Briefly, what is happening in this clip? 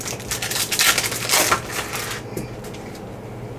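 Hands handling trading cards and foil card packs.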